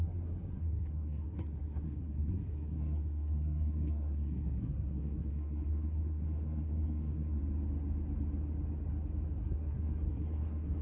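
Car driving, heard from inside the cabin: a steady low engine and road rumble, with a single faint click about one and a half seconds in.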